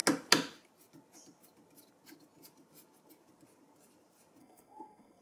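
Two sharp clicks near the start, then faint scratchy ticks of a small screwdriver turning a tiny screw that holds an M.2 Wi-Fi card to a computer motherboard.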